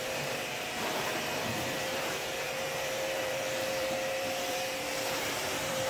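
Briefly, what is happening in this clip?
Hiroma pressure washer running steadily while spraying foam through a foam cannon: a constant hum from the motor and pump under the hiss of the spray.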